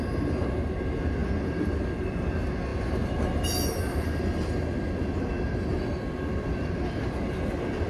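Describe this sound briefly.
Intermodal freight train's cars rolling steadily past close by, a continuous rumble of wheels on rails, with a few brief high-pitched wheel squeals.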